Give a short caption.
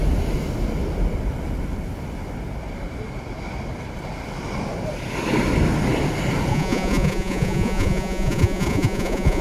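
Sea waves breaking on rocks.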